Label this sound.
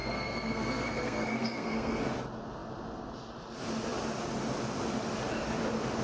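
train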